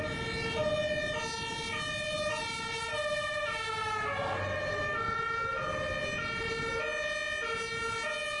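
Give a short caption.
Two-tone German fire-engine sirens (Martinshorn) on a MAN equipment truck and a turntable ladder truck, alternating high and low, two sirens sounding out of step, over diesel engine and tyre noise on a wet road.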